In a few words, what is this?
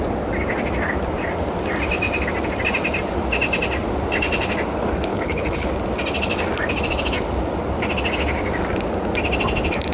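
frog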